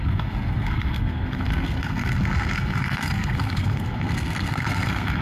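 Nissan Rogue SUV reversing slowly over cracked asphalt: a low, steady rumble of engine and tyres, with wind on the microphone and scattered light ticks from the tyres rolling over grit.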